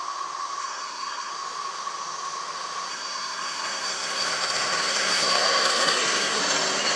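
Chorus of 17-year periodical cicadas (Magicicada) as a steady drone, a constant roar. Over it, a hi-rail pickup truck rolls past on the railway track, its rumble on the rails building to its loudest about five and a half seconds in.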